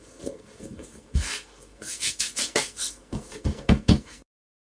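Hands patting and pressing a ball of yeast dough flat on a floured silicone baking mat: soft pats, coming in a quick run in the second half. The sound then cuts off to dead silence a little over four seconds in.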